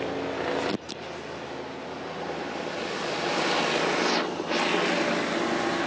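Helicopter flying low overhead: loud, steady engine and rotor noise that grows louder over several seconds.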